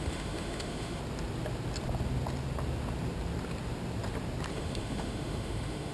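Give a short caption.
Small birds, a white-breasted nuthatch among them, pecking at sunflower seed in a clear plastic feeder: scattered light taps and clicks.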